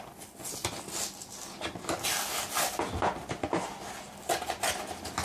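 A plastic blister pack being opened by hand: the stiff clear plastic crackles and clicks irregularly as it is worked loose from its cardboard backing card, busiest about two to three seconds in.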